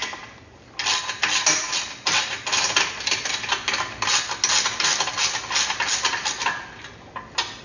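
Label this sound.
wrench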